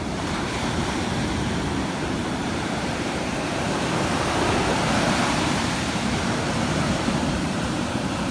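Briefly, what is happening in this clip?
Small waves breaking and washing up a sandy shore.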